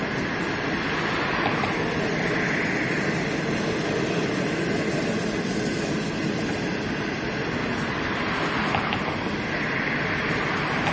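Green-liveried Chinese passenger coaches rolling past close by: a steady rumble and rush of steel wheels on rail, with a few faint clicks in the last seconds.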